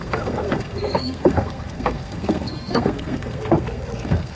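Outdoor background of distant voices over a low rumble, with scattered knocks. A short, high, upward-flicking chirp repeats three times, about every second and a half to two seconds.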